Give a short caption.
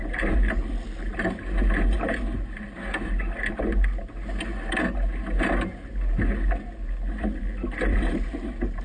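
Strong wind buffeting the microphone in a steady low rumble, with choppy water slapping against the boat's hull in irregular knocks and splashes.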